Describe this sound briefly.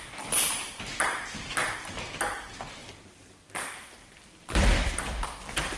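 Table tennis balls clicking off bats and tables in a sports hall, a quick irregular series of ticks.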